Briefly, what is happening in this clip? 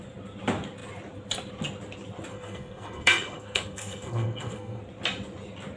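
Tableware clinking during a meal: scattered clinks and knocks of plates, bowls and steel tumblers on a table.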